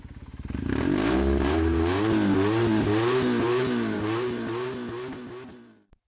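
Motorcycle engine revving, its pitch rising and falling over and over, loud, then fading away over the last couple of seconds.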